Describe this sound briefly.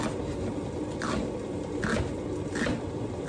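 Serrated kitchen knife cutting a red bell pepper on a wooden cutting board.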